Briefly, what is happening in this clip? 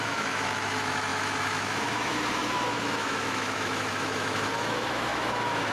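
Freshly overhauled tractor diesel engine running steadily under a load test.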